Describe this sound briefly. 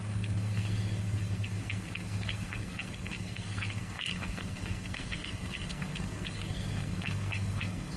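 Two cats eating wet food in gravy from bowls.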